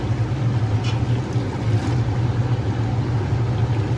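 Chicken masala cooking in an aluminium pot on a gas stove: a steady low hum under an even hiss, with a few faint soft sounds as chopped tomatoes go into the pot.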